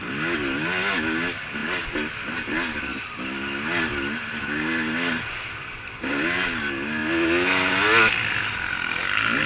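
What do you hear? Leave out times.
Dirt bike engine, heard from the rider's helmet, revving up and falling back again and again as the throttle is worked through the gears on a trail. A single sharp knock comes late on.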